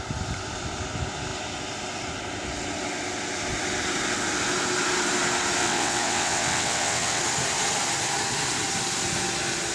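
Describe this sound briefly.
Iveco Daily van's diesel engine running under load while driving up a ramp and along on two wheels.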